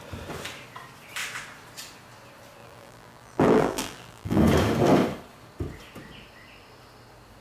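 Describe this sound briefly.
Wooden knocks and thumps of lumber being handled on a workbench: a few separate knocks.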